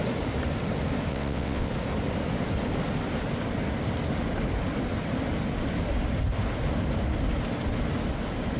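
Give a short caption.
Steady rushing of a fast river flowing over a stony bed.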